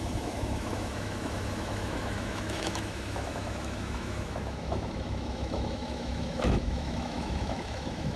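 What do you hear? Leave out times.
Handling rustle and small knocks from a phone being moved around inside a BMW 640d Convertible.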